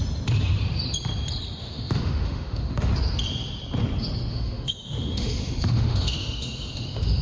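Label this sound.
basketball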